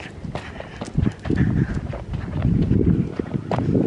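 Footsteps on a dirt path, with irregular low thumps and rumble from a handheld camera jostled as it is carried.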